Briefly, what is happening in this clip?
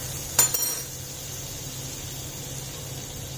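Butter melting in a hot kadai with the gas off, giving a faint steady sizzle that slowly dies away.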